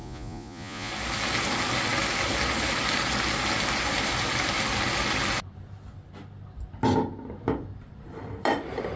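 Vegetables sizzling in a covered frying pan, a steady hiss that builds about half a second in and cuts off abruptly near the middle. Then a few short clinks and knocks of dishes being set down on a table.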